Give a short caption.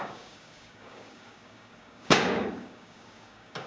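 Drop section of a chiropractic adjusting table snapping down under the chiropractor's thrusts.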